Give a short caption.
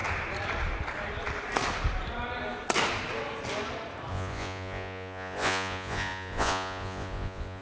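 Badminton hall ambience: sharp racket strikes on shuttlecocks from rallies on nearby courts, echoing in the large hall, with faint distant voices.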